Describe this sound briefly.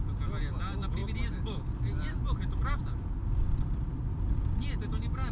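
Passenger van driving, its engine and road noise making a steady low rumble inside the cabin, with a man talking over it.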